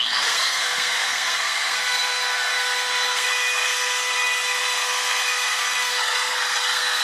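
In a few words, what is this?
router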